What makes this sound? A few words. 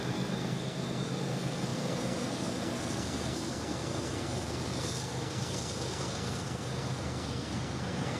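locomotive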